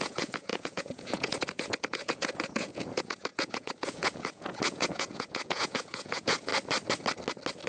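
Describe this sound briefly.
Stiff-bristled push broom sweeping dry leaves across concrete paving, a rapid run of scraping strokes with the leaves rustling.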